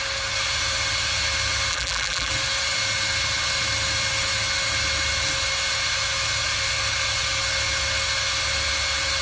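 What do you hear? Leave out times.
Cordless drill clamped in a vise, spinning a cloth buffing mop loaded with polishing compound, runs at a steady speed with a constant whine while an alloy engine cover is pressed against the mop.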